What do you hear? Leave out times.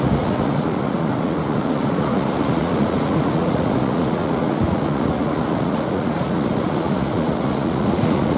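Steady outdoor rush of wind.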